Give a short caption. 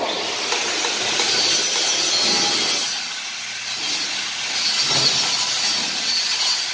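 Steady hiss of shop machinery at a hydraulic press brake.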